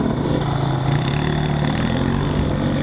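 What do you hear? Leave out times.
ATV engines running at low trail speed, the engine pitch rising and falling several times with the throttle.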